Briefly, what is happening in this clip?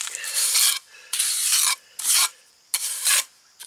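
A pointed trowel scraping and rasping across a fresh rapid-set cement patch on a concrete slab, in many short, irregular strokes as the patch is worked and smoothed.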